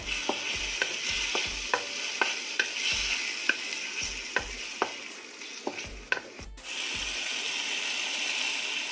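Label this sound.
frying food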